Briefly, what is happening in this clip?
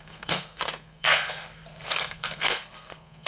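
Mega Bloks Skylanders Giants Trigger Happy toy dart blaster being cocked and fired over and over: a series of sharp snaps, one per shot, with short rattling, scraping cocking strokes between them.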